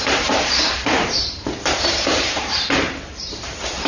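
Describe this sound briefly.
Rubber floor squeegee pushing water across wet ceramic floor tiles, stroke after stroke.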